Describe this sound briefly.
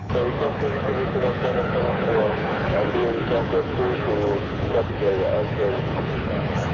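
Airbus A380 airliner flying a slow, low-power pass overhead: a steady, continuous jet roar and rumble from its four Rolls-Royce Trent 900 turbofans, with voices faint underneath.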